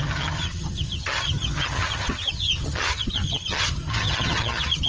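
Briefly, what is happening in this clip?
Chickens clucking, with many short high peeps running throughout.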